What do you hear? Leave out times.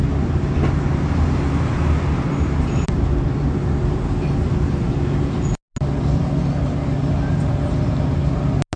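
Steady low running hum and rumble of a public-transport vehicle, heard from inside its cabin.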